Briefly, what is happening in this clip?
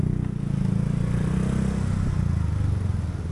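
Street traffic.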